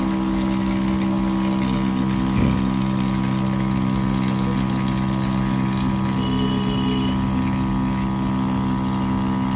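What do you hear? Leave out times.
A 12 V DC dual-motor diaphragm pump runs with only one of its two motors connected, giving a steady electric hum. It is pumping water at free flow, with no nozzle and unpressurised, from its outlet into a plastic bottle.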